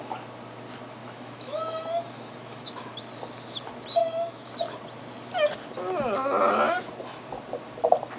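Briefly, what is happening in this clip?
Black Labrador puppy whining in short, high, arching whimpers, frustrated at its Kong toy.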